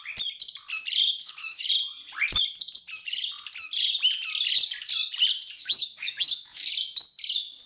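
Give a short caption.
Asian pied starling singing a fast, near-continuous stream of chirps, whistles and harsh squawky notes.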